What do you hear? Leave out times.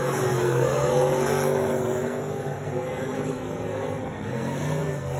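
Street stock race car engines running laps on a dirt oval, rising and falling in pitch over and over as the cars accelerate down the straights and lift for the turns.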